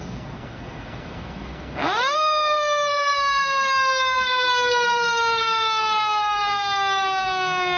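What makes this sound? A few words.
siren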